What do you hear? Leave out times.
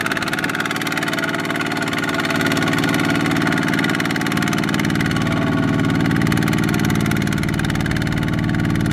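Single-cylinder diesel engine of a two-wheel walking tractor running hard under load as it drags a laden trailer through mud.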